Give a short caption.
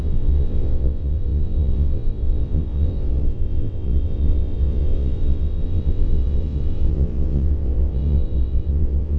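Wind rushing over the microphone of a camera on a paraglider in flight, a dense steady rumble.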